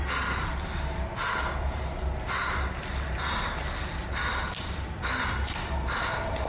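A man breathing heavily, with hissy breaths about once a second.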